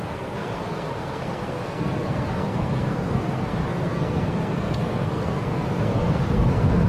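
Uneven low rumble of wind buffeting the microphone, stronger from about two seconds in and gustier near the end, with the departing passenger ferry's engines running faintly beneath it.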